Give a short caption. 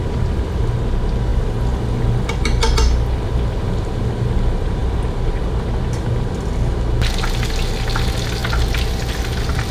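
Breaded squid pieces deep-frying in a pan of hot oil, bubbling and sizzling over a steady low rumble.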